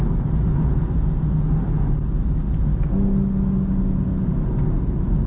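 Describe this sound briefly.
2022 BMW M240i xDrive's turbocharged inline-six, heard from the cabin.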